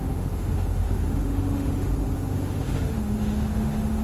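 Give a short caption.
Inside a single-deck Stagecoach London Alexander Dennis Enviro200 bus on the move: a steady engine and road drone, with a whining tone that steps and shifts in pitch as the bus changes speed.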